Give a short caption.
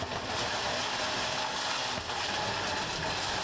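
Autocross race car's engine, a Mitsubishi Colt, heard from inside the stripped cabin, revving up and dropping back again and again as the driver accelerates, lifts and shifts through the lower gears on a dirt track. Steady rumble of road and tyre noise underneath.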